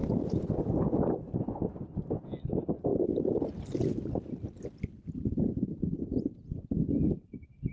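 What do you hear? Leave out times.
Paddling a kayak.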